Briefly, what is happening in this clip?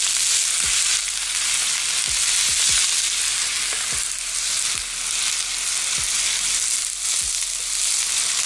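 Chicken thighs and chopped sweet peppers sizzling in hot oil in a frying pan over a wood fire, the loud, steady sizzle setting in as the food drops into the oil. Frequent sharp clicks and taps run through it as a spatula stirs the pan.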